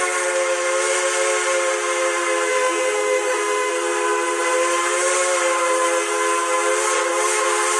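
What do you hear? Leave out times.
Central Railroad of New Jersey three-chime steam whistle blowing long blasts of one steady chord.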